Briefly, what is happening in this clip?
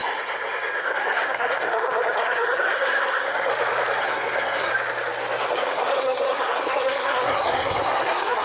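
Steam train sound: a steady, dense hiss of steam.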